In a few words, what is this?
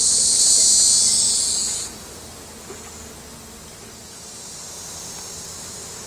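insect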